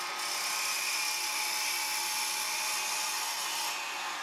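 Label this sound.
wood lathe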